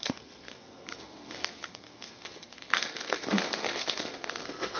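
Tissue paper and a plastic bag crinkling around a cardboard box as a cat noses into it: faint scattered crackles at first, then louder, denser rustling from about three seconds in.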